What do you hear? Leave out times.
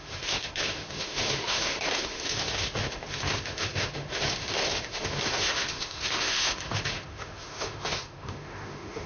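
Clear plastic decal bag crinkling and crackling as it is handled and pulled open and the decal sheet is slid out.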